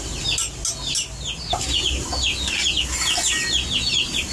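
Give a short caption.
Chickens peeping.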